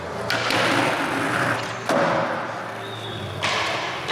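Skateboard on smooth concrete: a sharp clack of the board popping about half a second in, a rough scraping noise as it slides, then a hard clack of the wheels landing about two seconds in. Another scrape and clack follow near the end.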